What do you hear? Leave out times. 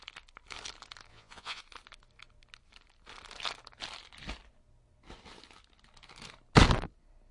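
Plastic slime bag crinkling and rustling as it is handled and opened.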